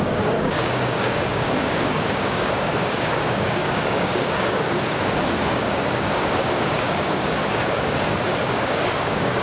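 A steam-driven scoop wheel turning, its paddles churning and lifting water with a steady, even rushing and splashing noise. From about half a second in, this replaces an engine-room hum with a high whine.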